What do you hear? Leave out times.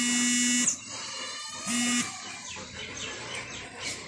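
Two loud honk-like tones held at one steady pitch.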